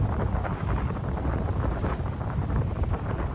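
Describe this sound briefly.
Strong wind buffeting the microphone in a steady, loud rumble, with choppy lake waves splashing against a rocky shore.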